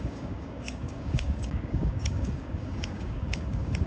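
Barber's hair-cutting scissors snipping hair, eight or so crisp snips at uneven spacing of about two a second, over a low steady background rumble.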